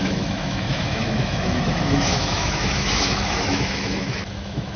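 A vehicle engine running steadily with a low rumble and rushing road noise that swells for a second or so about two seconds in.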